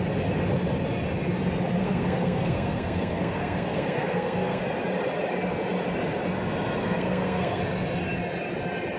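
Empty rock train's hopper cars rolling past, a steady rumble of steel wheels on rail. It fades near the end as the last cars go by.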